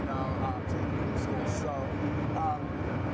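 A person talking over a loud, steady low rumble of background noise.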